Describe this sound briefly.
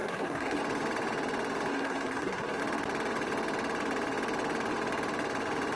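Steady mechanical hum with hiss: a constant drone with a fixed pitch and no rise or fall.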